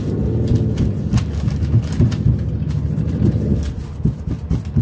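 Hands patting and pressing a soft cauliflower-and-cheese pizza crust flat on a parchment-lined metal baking sheet. Irregular soft pats and paper crinkles, with a few duller thumps near the end.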